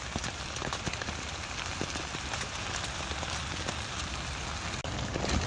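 Steady rain falling, with many sharp drop ticks scattered through the patter; one louder tick about a second in.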